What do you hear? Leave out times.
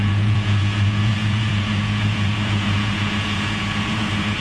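Claas Cougar 1400 self-propelled mower working through grass: a steady, loud engine hum under the noisy whir of the machine.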